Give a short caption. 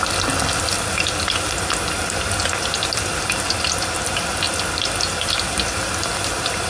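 Potato sticks deep-frying in hot oil in a pot.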